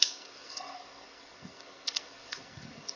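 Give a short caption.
Pages of a hardback book being turned by hand.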